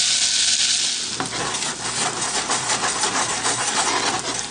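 Minced garlic sizzling and crackling in hot olive oil in a small saucepan, a strong hiss for about the first second that then settles to a quieter, steady crackle.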